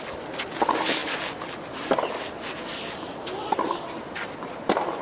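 Tennis ball struck by rackets in a baseline rally, four sharp hits spaced about a second and a half apart as the two players trade groundstrokes.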